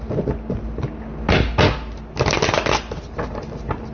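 A deck of tarot cards being shuffled: two sharp card snaps about one and a half seconds in, then a quick fluttering run of card flicks just before the three-second mark.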